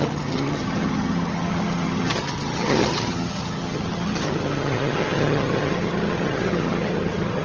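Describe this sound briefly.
Husqvarna YTH22V46 lawn tractor's V-twin engine running steadily under load as the mower deck cuts through brush and tall weeds, with repeated sharp cracks and snaps of stems and sticks hitting the blades.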